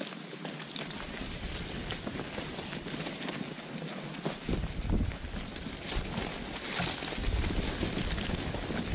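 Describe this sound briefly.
Wind buffeting the microphone.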